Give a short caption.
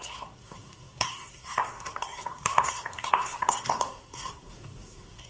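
A spoon stirring thick semolina and vegetable batter in a glass bowl, with repeated uneven scrapes and clinks of the spoon against the glass as Eno fruit salt is mixed in.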